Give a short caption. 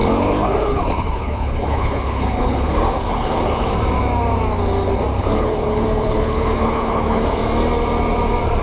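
Can-Am Renegade 1000 XXC ATV's Rotax V-twin engine running under way on a dirt trail, over a steady low rumble of tyres and wind.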